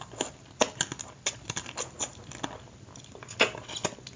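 Close-up eating sounds from shrimp in a seafood boil: shells being peeled and torn by hand, and chewing and biting. They come as a dense, irregular scatter of sharp clicks and crackles.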